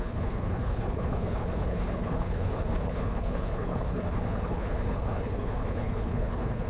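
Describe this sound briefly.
Light aircraft's four-cylinder piston engine, a Grumman AA-5's, running steadily at low taxi power: a constant, even drone.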